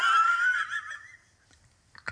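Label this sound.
woman squealing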